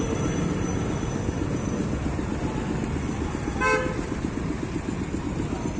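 Steady noise of busy street traffic, with a short vehicle horn toot about three and a half seconds in.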